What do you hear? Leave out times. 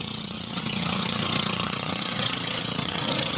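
Small single-cylinder engine of a 6.5 hp ketinting longtail racing boat running, a steady rapid pulsing.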